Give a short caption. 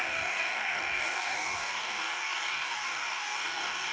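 Small motorized toy train running: a steady whirring and clattering of its motor and gears.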